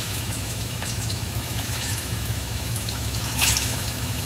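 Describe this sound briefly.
Plantain slices going one by one into hot coconut oil in a frying pan, sizzling faintly with scattered crackles and pops.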